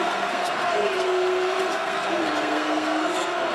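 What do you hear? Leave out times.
Arena crowd noise during live basketball play, with a basketball being dribbled on the hardwood court and scattered short high squeaks.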